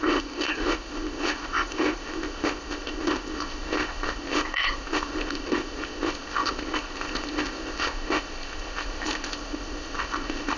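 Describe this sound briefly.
Close-miked eating: a person chewing and biting crunchy food, a steady run of small crisp crunches with a few louder bites standing out.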